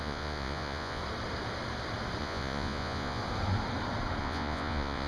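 Steady rush of river water flowing over a shallow riffle.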